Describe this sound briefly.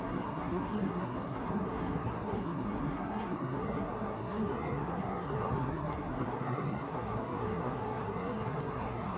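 Airport Railroad express train running at steady speed through a tunnel: an even rumble and rush of wheels on rails, with faint clicks now and then.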